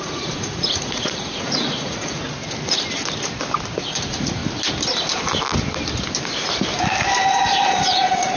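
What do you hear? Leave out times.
Wood fire crackling in a steel barbecue firebox: faint, irregular sharp pops and snaps.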